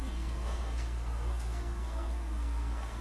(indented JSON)
{
  "title": "refrath, vuerfels, bahnuebergang - refrath, vürfles, skater, tram and closing of the gates",
  "description": "skater on the street, a tram arrives, the dates close, the tram passes by\nsoundmap nrw - social ambiences and topographic field recordings",
  "latitude": "50.95",
  "longitude": "7.11",
  "altitude": "69",
  "timezone": "Europe/Berlin"
}